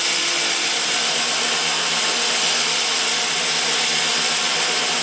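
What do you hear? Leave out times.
Electric drill spinning the reel of an ATCO Balmoral cylinder mower backwards, the reel blades grinding against the bedknife through lapping paste: a steady grinding hiss. This is backlapping, resharpening the reel and bedknife with the bedknife set a notch closer.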